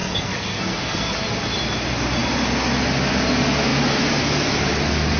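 Street traffic on a wet road: an even hiss of passing traffic, with a motor vehicle's low engine hum growing louder from about one and a half seconds in.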